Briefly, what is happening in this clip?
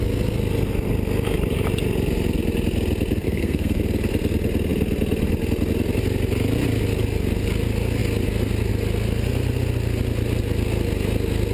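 Yamaha WR426F dirt bike's single-cylinder four-stroke engine running steadily under load up a trail, its pitch rising and falling a little with the throttle. Heard close, from a camera mounted on the bike.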